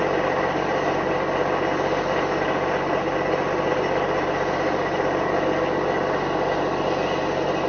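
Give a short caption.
An engine running steadily at an even speed.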